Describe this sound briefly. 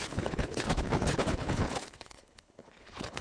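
Rushing snow and wind battering the camera's microphone as it is carried down in a slab avalanche, full of sharp crackling hits.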